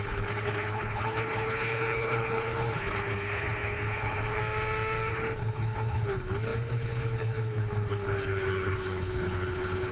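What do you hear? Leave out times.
Racing sport bike's engine running hard, heard from a camera mounted on the bike: one steady high-pitched note that climbs slowly through long stretches.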